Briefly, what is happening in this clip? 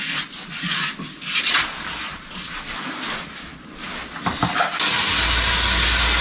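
Plastic bag crinkling and small knocks and scrapes of hand work at the base of a toilet, irregular and stop-start.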